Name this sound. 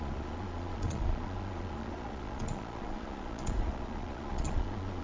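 mouse click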